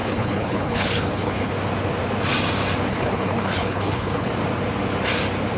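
Steady drone of large gym fans, with a short hissing breath about every second and a half in time with dumbbell shoulder raises.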